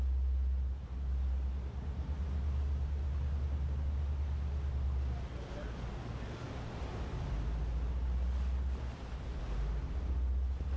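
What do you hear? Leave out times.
Pilot boat underway close alongside a ship's hull: a steady low engine drone with water rushing and churning between the two hulls, and wind buffeting the microphone. The water noise swells louder now and then.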